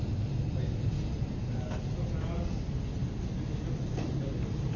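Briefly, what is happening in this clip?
Steady low hum and hiss of room background noise, with faint voices and a few light clicks.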